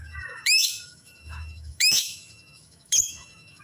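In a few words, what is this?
lovebird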